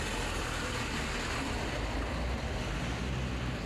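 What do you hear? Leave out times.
Town street traffic with vehicle engines running.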